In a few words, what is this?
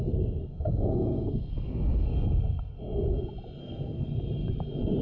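underwater water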